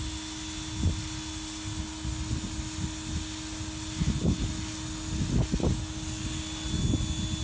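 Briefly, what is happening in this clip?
Pressure washer running steadily, with a constant hum, whine and hiss of spray as the jet strips peeling paint off a painted wooden sill. Irregular knocks come and go throughout.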